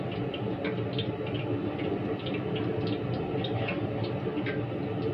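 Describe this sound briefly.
Gas wok burner running with a steady roar under a wok of heating cooking oil, the oil crackling and popping in short, irregular ticks.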